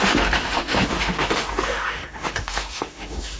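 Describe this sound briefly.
A dog nosing through an opened cardboard box of toys and plastic-wrapped treats: irregular rustling, crinkling and scraping of packaging and cardboard.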